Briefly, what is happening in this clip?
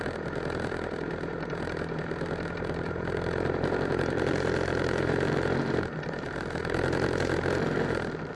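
Go-kart engines idling steadily, the note swelling and easing a little a few times.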